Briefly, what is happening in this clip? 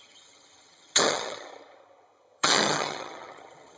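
Gunfire and the blast of a 2 lb exploding target.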